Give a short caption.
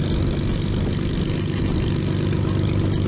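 Two-seat Spitfire's Rolls-Royce Merlin V12 engine running steadily on the ground, a deep even drone with the propeller turning.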